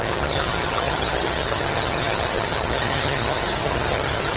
Soundscapes > Nature
Beginning of March
See: that what happens if you don´t keep your recording diary up-to-date. So what I can tell you is, that the recording was done on the 5th of March 2023 (roll on springtime) and that it might have been a flock of waxwings. Sony PCM-D50
birdsong, field-recording, march, spring, waxwings